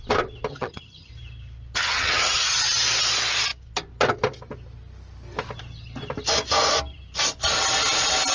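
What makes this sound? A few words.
aerosol spray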